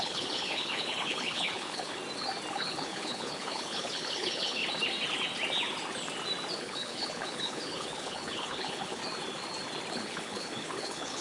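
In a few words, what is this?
birdsong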